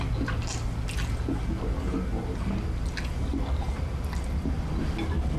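Close-up mouth sounds of a person eating ramen noodles: wet chewing, smacking and short slurping clicks, with one sharper click about half a second in.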